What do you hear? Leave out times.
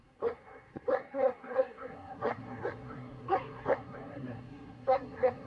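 A dog barking in several runs of quick, sharp barks.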